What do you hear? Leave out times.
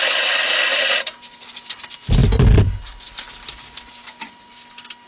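Hand-tool work at a wooden workbench: irregular clicks, knocks and short scrapes as screws, tools and bar clamps are picked up, set down and worked.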